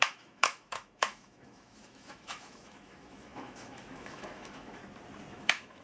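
Sharp finger snaps, four in quick succession, then a few more spaced out, made to set off a sound-activated toy. A fainter, steadier sound runs between the later snaps.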